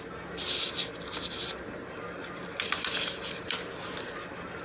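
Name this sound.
binder clip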